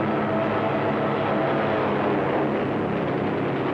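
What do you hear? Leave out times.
Propeller aircraft engine drone, loud and steady with its pitch slowly shifting.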